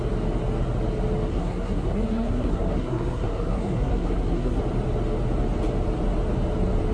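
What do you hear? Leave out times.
Cabin sound of a VDL Citea electric bus: a steady low rumble of the ride with no engine note.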